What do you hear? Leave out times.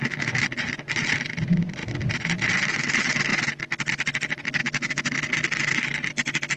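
Thick paint being stirred and smeared with a thin stirring tool on a textured mat: a fast, continuous patter of small wet clicks and scrapes.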